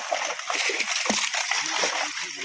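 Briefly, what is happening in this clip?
Constant splashing of water from a netful of fish thrashing in shallow pond water, inside a drawn-up seine net.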